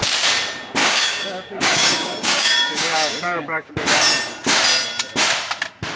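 A string of gunshots, roughly one or two a second, each followed by a short metallic ring from the steel plate targets being hit.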